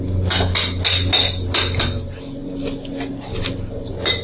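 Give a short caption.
Dishes and utensils clinking and knocking as a kitten's meal is prepared.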